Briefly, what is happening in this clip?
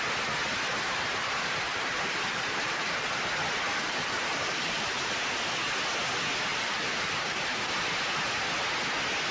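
A long string of firecrackers going off nonstop, the bangs so rapid that they merge into one loud, steady crackling din.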